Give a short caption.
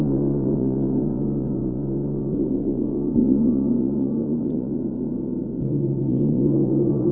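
A 32-inch UFIP brass symphonic tam-tam sounding a dense, steady wash of many overlapping tones, struck softly with a felt mallet.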